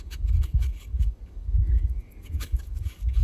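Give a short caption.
Near quiet.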